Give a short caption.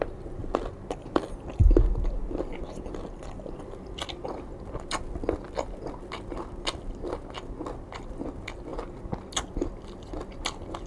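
Close-up crunching and chewing of crisp raw green mango, with a sharper, louder bite every so often.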